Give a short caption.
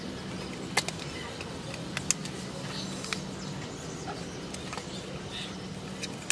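A few sharp, light clicks and taps of a hard plastic washing-machine part being handled and turned over in the hands, over a steady low hum.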